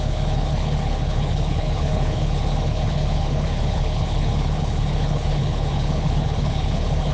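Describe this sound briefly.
Heavy diesel engines of a bogged Komatsu D85ESS bulldozer and a Sany SY215C excavator recovering it: a steady low running.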